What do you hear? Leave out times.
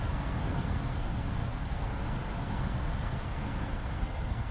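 Steady road noise of a vehicle driving along a city street, heaviest in the low end.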